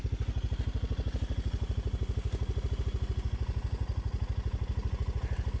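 A small engine running steadily nearby, an even low beat of about a dozen pulses a second.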